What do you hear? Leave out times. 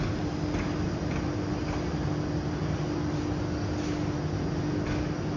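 Steady scraping rumble of a snowboard sliding over the snow of an indoor ski slope, with a steady low hum underneath.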